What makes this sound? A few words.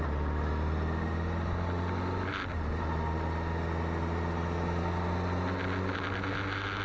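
motorcycle engine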